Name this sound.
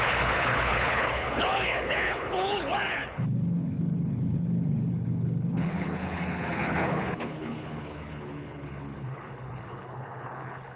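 airplane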